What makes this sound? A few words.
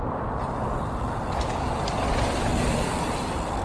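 wind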